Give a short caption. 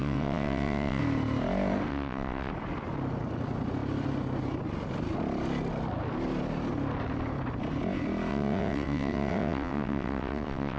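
Yamaha dirt bike's engine under hard riding on a trail, the revs rising and falling over and over as the throttle is worked.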